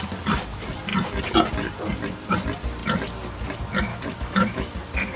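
A sow and her suckling piglets grunting and squeaking in a quick series of short calls, about two a second, as the piglets nurse.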